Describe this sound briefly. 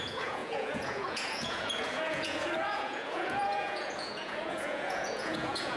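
A basketball being dribbled and bouncing on a hardwood gym floor during live play, with repeated thuds, over a continuous hubbub of crowd voices and shouts.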